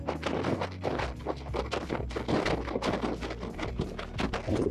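Footsteps of a person walking up a trail: a quick, uneven run of steps, each a short scuff or crunch.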